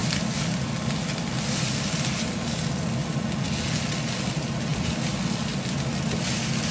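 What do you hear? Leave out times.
Rice vermicelli, egg, ham and vegetables sizzling in an iron wok over medium-low heat while being tossed with a spatula, with a steady low hum underneath.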